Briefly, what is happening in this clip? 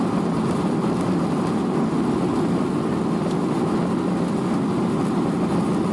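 Jet airliner engines and airflow heard from inside the cabin while the plane taxis: a steady, even rumbling hum that neither rises nor falls.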